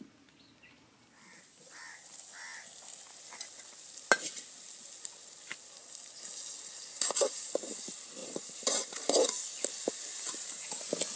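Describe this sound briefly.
Okra (lady finger) curry sizzling in a metal pot over a wood fire, with a metal spoon stirring and scraping against the pot in many quick repeated strokes.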